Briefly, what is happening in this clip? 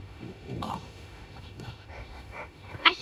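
French bulldog making short dog noises as it mouths and chews a rubber octopus toy.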